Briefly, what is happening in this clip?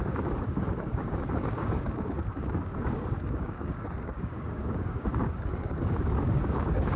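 Wind buffeting the microphone, a heavy low rumbling rush with a few faint ticks.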